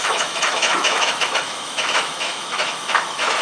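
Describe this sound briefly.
Loaded CSX rock train's brakes in an emergency application.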